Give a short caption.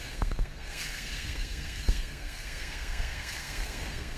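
Wind buffeting the microphone over the hiss and spray of a wakeboard cutting across the water, with the tow boat's engine droning faintly underneath.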